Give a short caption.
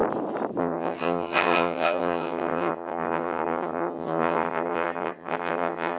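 Indistinct talk of several people, no clear words, running on throughout, with a few sharp knocks.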